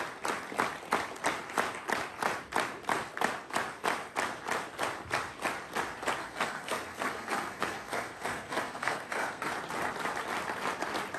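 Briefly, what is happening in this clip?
Audience applauding.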